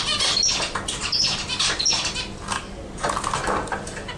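White zebra finches moving about a wire cage: light scratches, taps and flutters from hopping and pecking, with a few short high chirps.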